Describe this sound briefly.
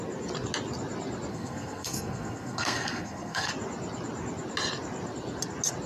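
Metal fork and spoon clicking and scraping against a plate while eating: about ten sharp, irregular clicks over a steady background hiss.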